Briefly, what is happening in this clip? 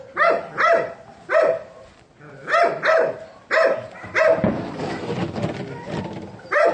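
Dogs barking.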